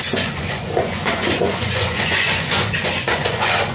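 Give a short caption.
Kitchen items being handled.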